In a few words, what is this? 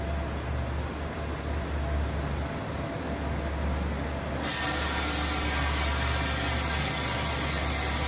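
train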